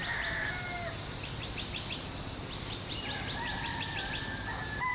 埔里鎮桃米里, Nantou County - Early morning
Bird calls, Crowing sounds
Zoom H2n MS+XY